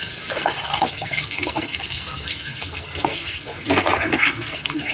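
Live fish flapping and slapping in a wet plastic crate, with scattered short knocks and splashes and a louder cluster of knocks about four seconds in as the crate is lifted.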